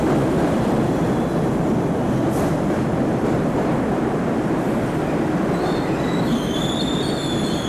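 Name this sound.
train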